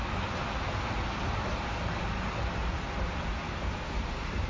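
Steady road and engine noise of a car driving through a rock tunnel, heard from inside the cabin.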